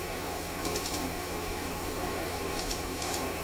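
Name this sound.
computer mouse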